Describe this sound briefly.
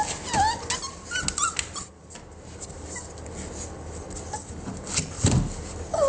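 American Bully puppies whining and yelping in high, squeaky calls.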